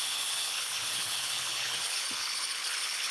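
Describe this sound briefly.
Angle grinder with a cutoff wheel running and cutting through a steel-braided AN hose held in a vise, a steady high whine.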